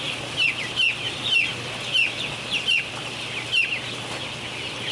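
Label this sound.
chicken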